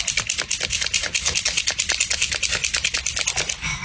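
Acrylic paint marker being primed for use: a rapid, even run of small plastic clicks, about ten a second, stopping just before the end.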